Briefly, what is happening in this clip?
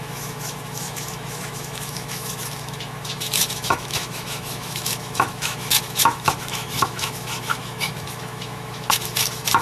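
Chef's knife slicing through a gimbap roll, the blade knocking on a wooden cutting board in a run of a dozen or more cuts. Under it a microwave oven hums steadily.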